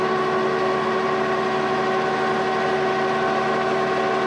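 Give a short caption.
Milling machine spindle starting up to drive a piloted end mill: a machine hum comes on.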